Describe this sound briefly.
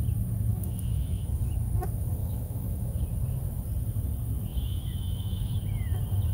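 Outdoor insect and bird ambience.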